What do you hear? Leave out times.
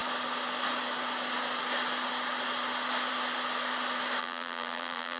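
Heat gun running steadily, its fan blowing hot air: an even rushing noise with a steady hum and a faint high whine.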